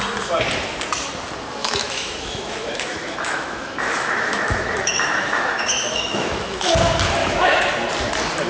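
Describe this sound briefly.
Table tennis rallies: the ball clicking sharply off the bats and the table in quick succession, over voices echoing in a sports hall.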